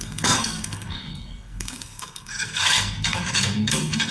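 Metal spatula scraping grilled tomato slices off a metal baking tray, with one sharp clink about half a second in and a longer stretch of scraping near the end.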